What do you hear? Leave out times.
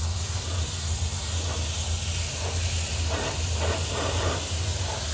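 DOFF steam-cleaning lance jetting hot, low-pressure steam against brickwork and paving.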